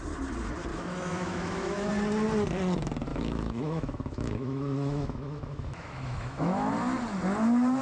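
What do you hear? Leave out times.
Rally cars passing one after another, their engines revving hard and rising and falling in pitch through gear changes. The sound cuts abruptly from one car to the next several times.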